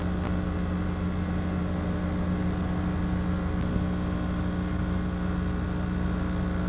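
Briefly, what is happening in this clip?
Steady electrical hum over a hiss.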